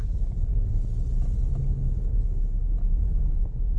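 Jeep's engine and tyres on wet pavement, heard from inside the cab as it rolls slowly: a steady low rumble with a faint hiss above it.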